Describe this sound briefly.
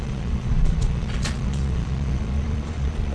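Steady low room hum with a few light clicks and taps as a trading card is handled and set down on a table.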